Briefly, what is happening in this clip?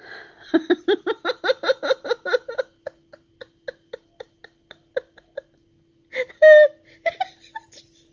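A woman laughing in a fit.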